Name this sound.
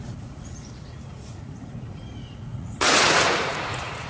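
gunshot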